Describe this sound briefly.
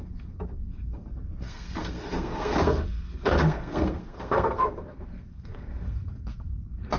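A plastic RC car body shell being lifted off the chassis and handled on a bench.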